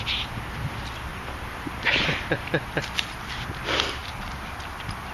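A dog sniffing and snuffling with its nose down a hole in the soil. There are sharp noisy sniffs about one and a half seconds in and again about three and a half seconds in, with a few brief grunting snuffles between them.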